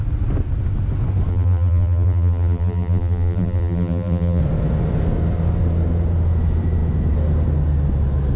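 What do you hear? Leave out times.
Motorcycle engine running under way, its pitch rising and falling with the revs through the bends, over a steady rush of wind on the microphone.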